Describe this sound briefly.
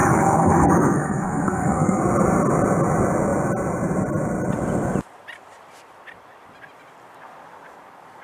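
Model rocket motor, an Estes C6-3 black-powder motor, firing at liftoff.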